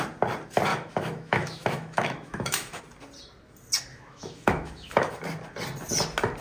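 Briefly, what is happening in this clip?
Farrier's hammer tapping on a horseshoe and its nails at a horse's hoof.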